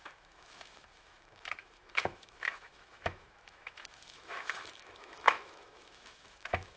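Kitchen knife cutting through a hard block of beeswax on a plastic cutting board: irregular short knocks and brief scrapes, the sharpest about five and a half seconds in, as the blade is worked down through wax that is hard to cut.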